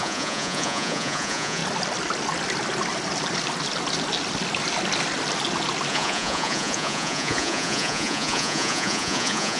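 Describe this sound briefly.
Rushing water of Naramata Creek, a steady hiss that grows gradually louder, with a few brief clicks.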